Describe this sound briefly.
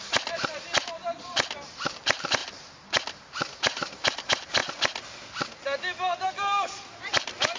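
Airsoft guns firing: many sharp shots, often in quick strings, with voices calling between them.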